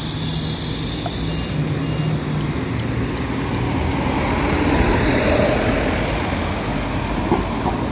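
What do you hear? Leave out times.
Street traffic rumbling.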